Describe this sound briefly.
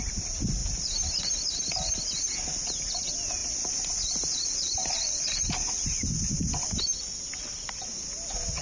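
Outdoor field ambience: a steady high-pitched insect drone with birds chirping over it. Soft rustles and knocks come now and then from hands picking beans among the plants.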